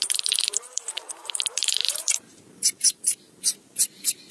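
Quick scraping or scratching strokes, dense at first, then about eight separate strokes at roughly three a second, stopping abruptly near the end.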